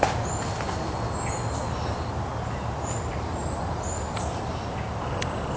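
Woodland ambience: scattered short, high bird chirps over a steady low rumble of wind, with a light knock just after the start and a few fainter clicks.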